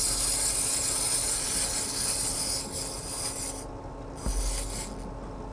Sound effects > Objects / House appliances
A toy robot being wounded up and then it walks.